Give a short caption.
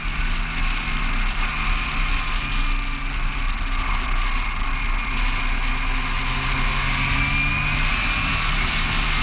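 Ginetta G20 race car engine heard from the open cockpit as it laps a wet circuit, its pitch rising and falling as the driver goes up and down the gears. Heavy wind rumble on the microphone and the hiss of tyres on the wet track run under it.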